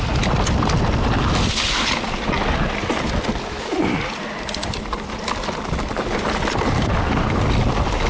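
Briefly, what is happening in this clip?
Wind buffeting the microphone and tyres rumbling over the trail while a mountain bike is ridden, with a few clicks along the way.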